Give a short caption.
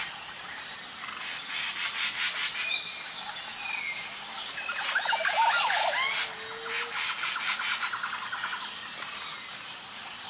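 Tropical forest ambience: mixed bird calls, chirps and whistles over a steady, pulsing high insect whine.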